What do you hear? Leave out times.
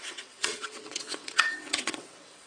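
A few light clicks and knocks.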